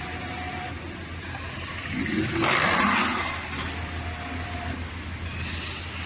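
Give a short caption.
CNC metal spinning machine for cookware running its forming cycle: a steady motor hum.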